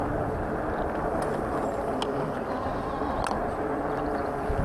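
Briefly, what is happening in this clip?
Lankeleisi X3000 1000 W e-bike being ridden along a tarmac path.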